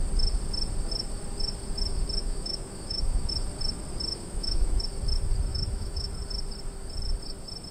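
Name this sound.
cricket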